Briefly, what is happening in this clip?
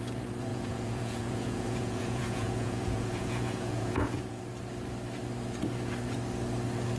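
Bacon sizzling in a frying pan, with a handful of sharp clicks and knocks of a utensil against the pan.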